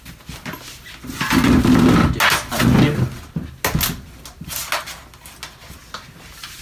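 Handling noise as a hot glue gun is fetched: rustling and clatter for about two seconds with a sharp click in the middle, then a few lighter clicks.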